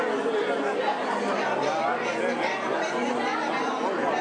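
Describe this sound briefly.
Many people talking over one another, a steady hubbub of indistinct conversation in which no single voice stands out.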